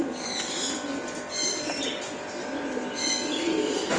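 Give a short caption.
Caged domestic pigeons cooing over and over, with short groups of high chirps from smaller birds recurring throughout.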